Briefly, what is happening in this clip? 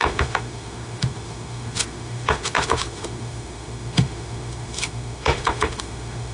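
Clear acrylic stamp block tapping on a Versamark ink pad and pressed down onto cardstock.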